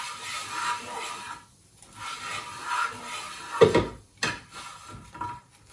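Two long scraping or rubbing strokes against a hard surface, each lasting about a second and a half, then a heavy thump about four seconds in, followed by a few light knocks.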